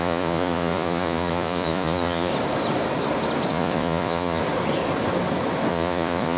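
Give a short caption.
Steady rush of water pouring through a spillway.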